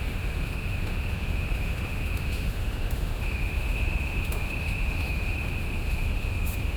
Taipei Botanical Garden, Taiwan - In the Park
in the park, Sony PCM D50 + Soundman OKM II